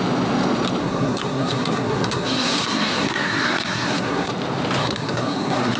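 Small curved scissors snipping excess flash off a molded silicone brush: a string of short sharp clicks, roughly one every half second, over a steady factory machinery hum.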